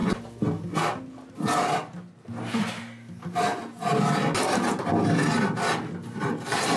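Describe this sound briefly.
Metal hand plane shaving a laminated poplar and red oak benchtop, pushed at an angle across the glued-up strips to flatten it.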